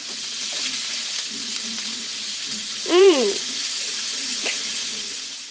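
Meat patties sizzling in a nonstick skillet with a steady hiss while a spatula turns and lifts them. About halfway through, a short pitched sound rises and falls; it is the loudest moment. The sound cuts off suddenly at the end.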